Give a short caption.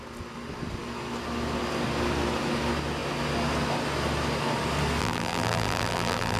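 Outdoor air-conditioner condenser unit running: a steady fan whir over a low compressor hum.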